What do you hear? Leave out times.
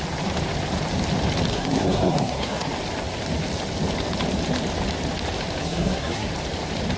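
Heavy thunderstorm rain pouring steadily onto pavement, with a deep rumble of thunder underneath.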